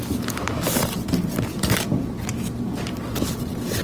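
Rustling and crinkling of a trading-card pack wrapper and the handled Yu-Gi-Oh cards as the pack is opened, a run of small clicks and short crinkly rustles.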